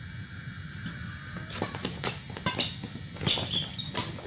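Badminton rally: a run of sharp racket hits on the shuttlecock and squeaks of shoes on the court, starting about two seconds in. Under it is the steady high chirring of insects.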